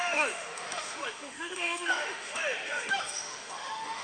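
Live court sound from a basketball game on a hardwood gym floor: a basketball being dribbled, with many short squeaks from sneakers on the floor and faint voices in the gym.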